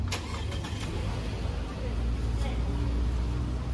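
Steady low rumble of a motor vehicle engine running nearby, with faint indistinct voices and a single sharp click about a third of a second in.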